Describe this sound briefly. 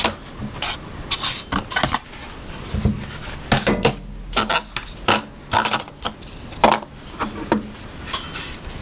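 Scissors snipping through a thin plastic container, with sharp clicks and crackles, and the cut plastic rubbing and crinkling as it is bent and handled.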